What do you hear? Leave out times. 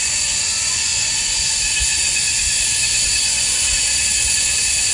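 A steady chorus of insects trilling and buzzing at several high pitches at once, with a few faint clicks.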